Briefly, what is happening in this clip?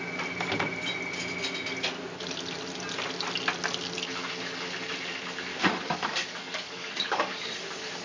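Water running from a kitchen tap.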